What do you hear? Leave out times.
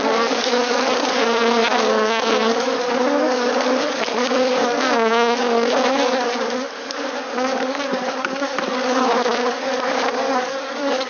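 Many honeybees buzzing steadily around an opened beehive, a dense wavering hum.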